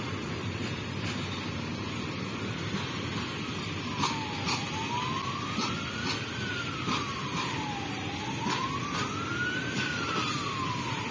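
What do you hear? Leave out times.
Open freight wagons of a passing goods train rolling by: a steady rumble of wheels on rail with scattered clicks and clanks.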